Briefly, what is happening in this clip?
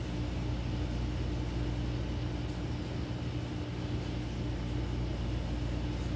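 Steady electric hum of a motorized display turntable's motor as it turns.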